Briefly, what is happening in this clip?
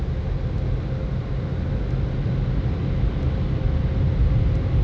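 Car wash air dryers blowing on the car, heard from inside the cabin.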